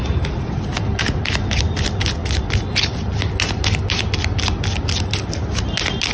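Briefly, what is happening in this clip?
A deck of tarot cards being shuffled by hand: many short, crisp card snaps and slaps at an irregular pace, over a steady low hum.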